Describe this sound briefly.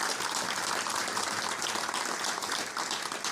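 Audience applause.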